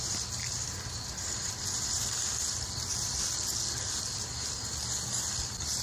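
Steady high-pitched chorus of night insects, with faint rustling of leafy ground cover as a leashed cat walks through it.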